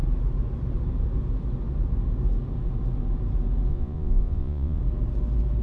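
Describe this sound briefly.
Inside the cabin of a Seat Ibiza's 1.6 TDI four-cylinder diesel at a steady road speed: a steady low engine and drivetrain drone with tyre noise from the wet road.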